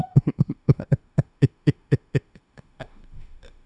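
A sample on a software sampler retriggering in a rapid stutter: a string of short clipped blips, about eight a second at first, slowing and fading away after about two and a half seconds.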